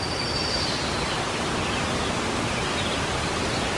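Steady outdoor rural ambience: an even background hiss, with a faint high-pitched call that ends less than a second in.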